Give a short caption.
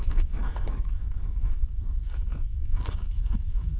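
A small wooden boat's engine running steadily under way.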